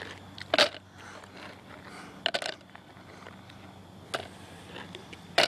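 Small ice cubes being picked up off pavement and dropped into a plastic cup: a handful of sharp, separate clicks and scrapes, two of them close together, about a second apart.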